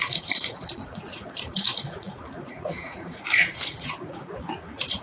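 Two people biting into and chewing sauced chicken wings: faint, scattered short crunches and mouth noises at irregular moments.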